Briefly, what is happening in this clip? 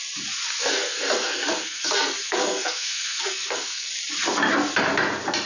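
Tomatoes, onion and garlic sizzling in hot oil in a frying pan while a spatula stirs them, scraping and knocking against the pan in irregular strokes.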